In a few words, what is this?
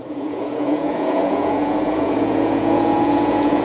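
forge blower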